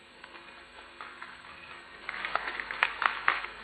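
Audience applause in a hall, starting as scattered claps and building to a denser clapping in the second half.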